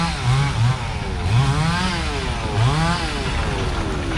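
An engine revving up and falling back several times in quick succession, then running lower and steadier.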